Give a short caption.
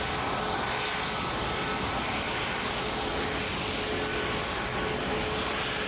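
Boeing 737 MAX's CFM LEAP-1B turbofans running at taxi thrust.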